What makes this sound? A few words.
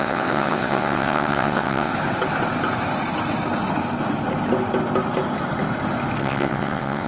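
tractor engine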